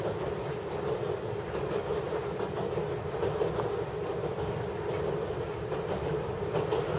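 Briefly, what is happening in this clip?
Kominato Railway KiHa 200 diesel railcar running along rough, poorly kept track, heard from just behind the cab: a steady engine and running noise with wheels clicking over the rails.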